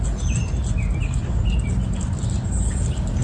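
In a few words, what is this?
opossum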